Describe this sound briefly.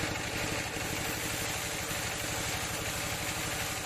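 Band sawmill running steadily: a loud, continuous mechanical drone and whir.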